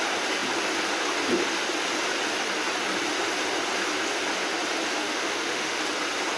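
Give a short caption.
Steady rain falling, an even hiss, with a few sharper drop taps scattered through it.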